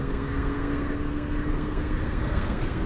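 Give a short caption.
KTM 250 Adventure's single-cylinder engine running under way, its note climbing slowly as the bike gathers speed, with wind rushing over the microphone.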